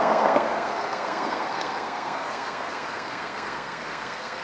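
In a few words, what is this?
ambient noise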